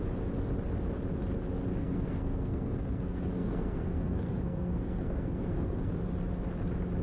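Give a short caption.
Suzuki Hayabusa's inline-four engine running at a steady cruising speed, its note holding an even pitch, with wind rushing over the microphone.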